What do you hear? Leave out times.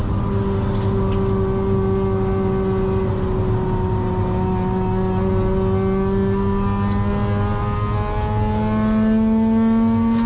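Mazda RX8's 4-port Renesis rotary engine at full throttle through a longtube exhaust with a Borla muffler, its pitch climbing slowly through a long gear.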